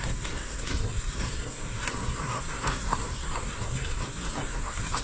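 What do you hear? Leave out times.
A dog panting hard in a quick, even rhythm of short breaths.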